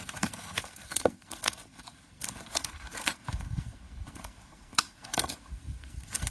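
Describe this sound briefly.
Hands sorting live tilapia in a plastic basin.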